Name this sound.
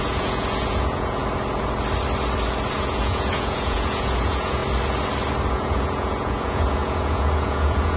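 spray gun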